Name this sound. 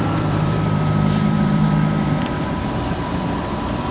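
ambient noise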